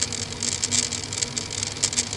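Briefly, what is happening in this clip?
Steady hiss with dense, fine crackling and a faint steady hum: the background noise of a webcam microphone beside a bird sitting still. No calls stand out.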